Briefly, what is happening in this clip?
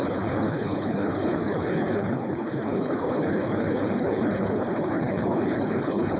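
Steady rushing of a boat underway on the river, water and wind noise with a low, even engine hum beneath it.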